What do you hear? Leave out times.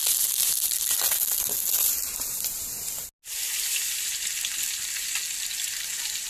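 Fish steaks sizzling as they fry in hot oil in an iron wok, with occasional clicks of a metal spatula.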